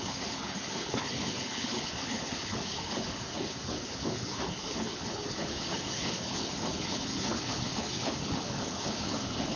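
Steam locomotive hissing steam as the train moves slowly along the platform, heard from a carriage window, with light irregular clicks from the wheels and carriage.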